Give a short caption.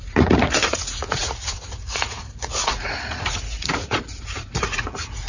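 Sanding block scraped in quick repeated strokes along the paper-covered edge of a card, trimming the overhanging paper flush.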